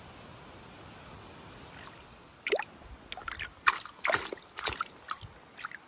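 Water splashing and dripping: a quick run of splashes and drips, starting about two and a half seconds in and lasting around three seconds, over a faint steady hiss.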